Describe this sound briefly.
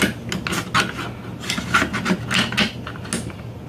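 Irregular metallic clicks, clacks and scrapes as the bolt and action slide of a Mossberg 500 shotgun are worked back and forth inside the receiver, trying to seat them. There are a few longer rattling scrapes among the sharp clicks.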